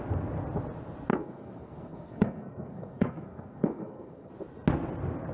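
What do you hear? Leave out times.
Aerial firework shells bursting.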